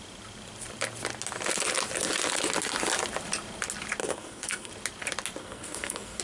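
Plastic candy packet crinkling: a dense run of crackles for about a second and a half, starting about one and a half seconds in, then scattered small crackles and clicks.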